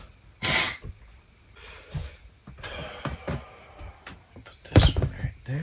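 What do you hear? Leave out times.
Hand trigger spray bottle misting a mushroom substrate tray inside a plastic shoebox tub.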